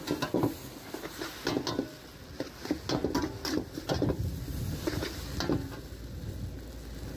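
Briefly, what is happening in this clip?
Noodles sizzling in a large wok, with a steel spatula scraping and clanking against the wok as they are tossed and stirred.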